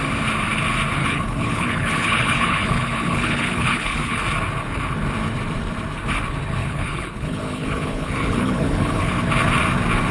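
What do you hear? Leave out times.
Trail motorcycle engine running steadily under way, with wind noise on the helmet-mounted microphone.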